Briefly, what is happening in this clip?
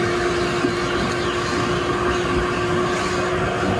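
Steady rushing whoosh and constant motor hum of an electric blower running, level and unchanging throughout.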